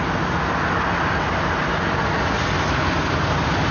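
Steady motor-vehicle noise, an even running hum with no distinct events.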